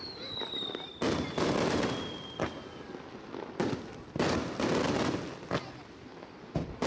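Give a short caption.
Aerial fireworks finale barrage.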